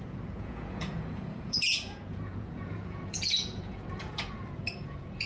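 White-rumped shama (murai batu) giving short, loud calls and phrases, the two loudest about two and three and a half seconds in, with a few quicker single notes near the end.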